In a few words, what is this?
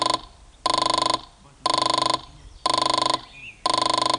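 crossing signal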